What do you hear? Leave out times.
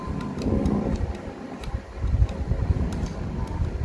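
Irregular light clicks and ticks from the plastic piano-key levers of a Sony CFS-1110S boombox's cassette mechanism being pressed and worked by hand.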